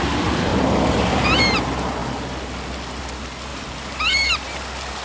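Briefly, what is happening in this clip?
Variable oystercatchers peeping.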